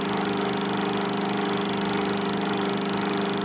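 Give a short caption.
Film projector running: a steady mechanical hum that does not change.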